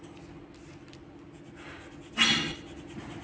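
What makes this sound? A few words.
pencil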